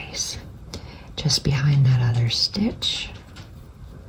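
A woman whispering and murmuring softly to herself, with a short held hum about halfway through.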